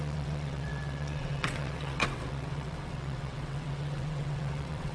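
Lamborghini Huracan STO's naturally aspirated V10 idling steadily, with two sharp clicks close together a little under two seconds in.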